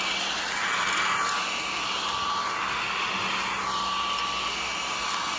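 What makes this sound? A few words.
vacuum cleaner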